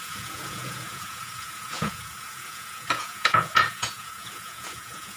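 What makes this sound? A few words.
frying pan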